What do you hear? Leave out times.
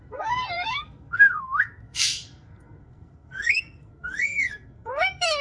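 Indian ringneck parrot whistling a series of short notes that rise and fall in pitch, mostly in pairs.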